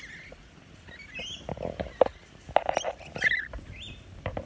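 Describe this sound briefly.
Rainbow lorikeets feeding at a bowl of apple: short high squeaks and chatter, mixed with sharp taps and scraping as beaks and claws work on the bowl and the fruit.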